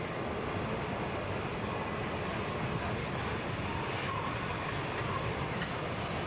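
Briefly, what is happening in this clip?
Container wagons of a long freight train rolling steadily past, wheels running on the rails, with high-pitched wheel squeal coming and going.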